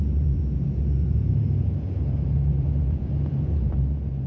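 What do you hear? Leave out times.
Cabin drone of an ATR 72-200 turboprop on its landing approach: the twin Pratt & Whitney PW124B engines and their propellers give a loud, deep, steady hum, heard from inside the cabin.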